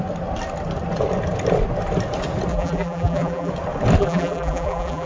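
Golf cart driving along a paved path: its motor runs steadily with a faint constant whine, over a low rumble and many small knocks and rattles from the cart.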